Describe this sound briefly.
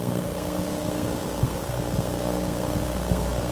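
Steady low hum made of several held tones over a constant hiss, with faint scattered ticks: the background noise of an old analogue videotape recording.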